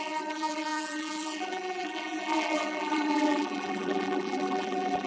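Electric locomotive's two-tone horn sounding a long blast that dips slightly in pitch as the locomotive passes. About three and a half seconds in it gives way to the rush and rumble of the express train going by at speed.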